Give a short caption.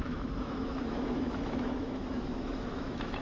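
Mountain bike rolling down a dirt trail.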